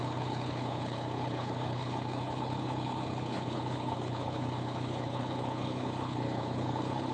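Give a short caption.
Vehicle engine pulling away.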